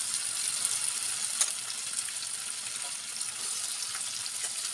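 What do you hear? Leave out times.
Chicken pieces and potatoes hitting hot oil and fried onions in an aluminium pot.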